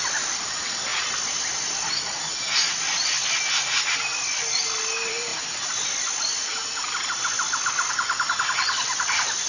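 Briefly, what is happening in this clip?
Rainforest insects and birds.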